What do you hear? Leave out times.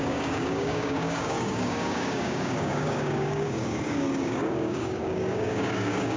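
Several dirt-track modified race cars running laps on a dirt oval.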